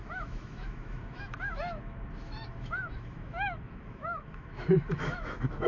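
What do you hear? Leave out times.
Snow geese calling overhead: a continuous chorus of short, high, nasal honks at many pitches, overlapping.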